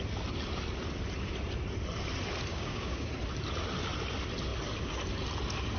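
Wind buffeting the microphone over a steady wash of sea surf, a constant low rumble with no distinct events.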